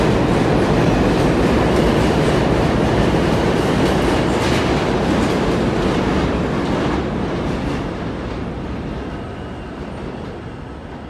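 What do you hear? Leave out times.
New York City subway train passing through the station on the elevated J/M line.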